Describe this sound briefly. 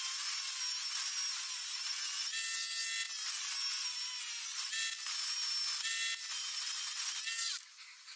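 Parkside Performance cordless angle grinder, refitted with a new BLDC motor controller, cutting through the steel flight of a boiler feed auger with a cut-off disc. It makes a steady high whine with grinding hiss. Two short cuts come first.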